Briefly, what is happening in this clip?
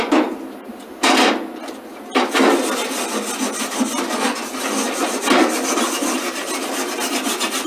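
A grill brush scraping the inside of a gas grill, rasping over the grates and burners in uneven runs of strokes with short pauses between them.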